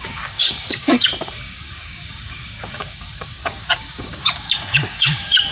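Young macaques giving short, high-pitched squeaks and squeals as they tussle: a few about half a second to one and a half seconds in, then a quick run of them near the end.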